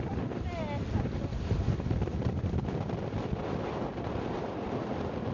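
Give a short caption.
Strong wind buffeting the microphone on a sailing yacht's deck, a heavy rumble over the rush of choppy water.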